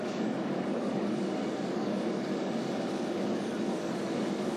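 Steady roar of a propane forge's burners running, an even rushing noise that does not change.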